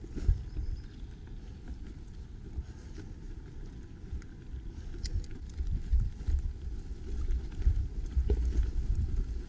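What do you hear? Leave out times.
Mountain bike ridden over a rough track: a steady low wind rumble on the microphone, with scattered knocks and rattles from the bike.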